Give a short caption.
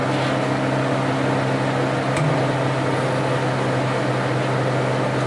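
Steady low machine hum with a few short, sharp clinks of a spoon against a glass mixing bowl as ingredients are stirred.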